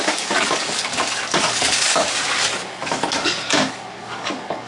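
Plastic bag rustling and crinkling as it is pulled off an Instant Pot pressure cooker, with scattered clicks and knocks of the cooker and its cardboard box being handled; one louder knock comes a little under four seconds in.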